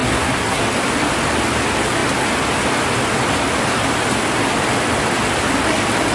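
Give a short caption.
Heavy rain falling steadily, a dense even hiss of drops on leaves and wet ground.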